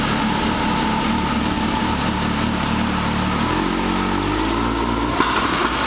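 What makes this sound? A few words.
UTV engine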